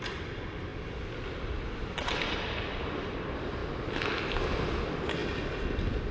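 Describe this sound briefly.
Ice hockey skates scraping and carving on rink ice, with scattered sharp clacks of sticks and puck.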